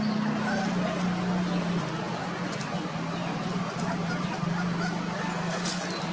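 Young puppies whimpering, with a few short high squeaks near the start, over a steady low hum.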